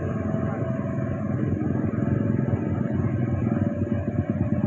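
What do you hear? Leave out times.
Hitachi Zaxis 110 excavator's diesel engine running steadily.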